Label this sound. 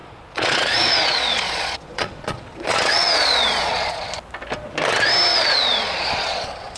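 impact wrench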